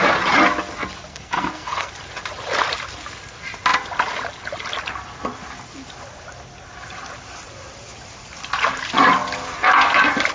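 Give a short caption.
Hands sloshing and splashing through shallow water in irregular bursts while groping along the bottom for snails.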